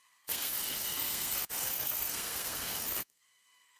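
Hot-air styler (LUXX Air Pro) blowing a steady rush of air with a faint high whine. It starts about half a second in, cuts off abruptly after about three seconds, and starts again just before the end.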